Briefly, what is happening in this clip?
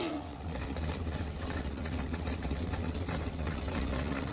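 Drag-race Chevrolet Vega engine held at high revs through a burnout.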